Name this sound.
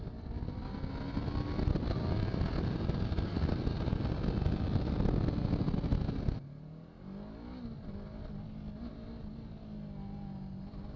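motorcycle engine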